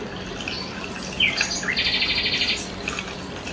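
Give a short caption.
Small tabletop cement waterfall fountain trickling and splashing steadily, under a low steady hum.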